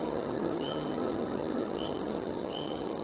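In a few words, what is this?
animal call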